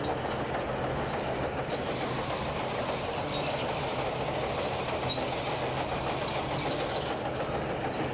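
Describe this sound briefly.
Mini combine harvester harvesting wheat: its engine and its cutting and threshing machinery run steadily under load.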